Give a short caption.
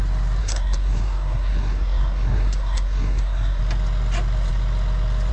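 A heavy vehicle's engine idling steadily, heard from inside the cab.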